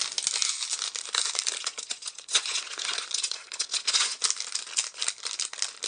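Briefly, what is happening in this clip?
Foil wrapper of a Magic: The Gathering collector booster pack being torn open and peeled back by hand: continuous crinkling with many sharp crackles.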